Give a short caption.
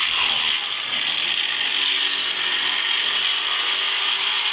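A power tool running continuously, its motor pitch wavering as the load changes.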